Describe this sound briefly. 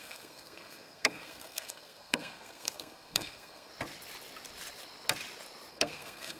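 A hand tool striking wood in repeated sharp knocks, irregular in pace with some quick doubles, over a steady high insect drone.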